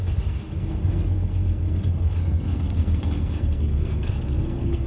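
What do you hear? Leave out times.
Scania N230UD OmniCity bus's five-cylinder diesel engine heard from inside the passenger saloon as the bus drives along, a deep, loud drone whose pitch rises and falls several times as the bus accelerates and eases off.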